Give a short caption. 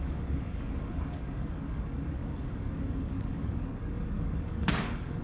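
Steady low rumble of a large indoor airport concourse, with a faint steady hum.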